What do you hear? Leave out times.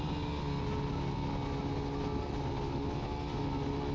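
Motorcycle engine running at a steady high speed while riding, with wind and road noise.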